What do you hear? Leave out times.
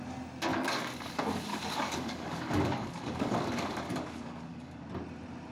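Hyundai crawler excavator's diesel engine running steadily, with two spells of loud scraping and clattering as the bucket works into the rock and earth.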